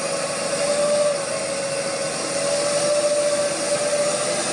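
Loaded Mitsubishi Fuso truck's diesel engine labouring in low gear up a muddy slope, a steady drone with a high whine held over it.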